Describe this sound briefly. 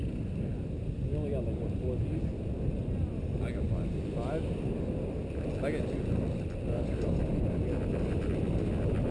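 Steady low rumble of wind buffeting the action camera on a moving chairlift, with muffled, indistinct voices of the riders coming through now and then.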